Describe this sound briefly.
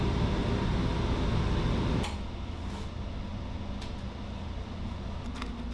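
A steady low hum from the kitchen with a few sharp knocks as a crispy fried chicken sandwich is assembled and plated.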